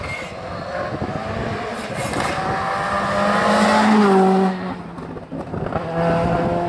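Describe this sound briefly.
Rally car passing at speed.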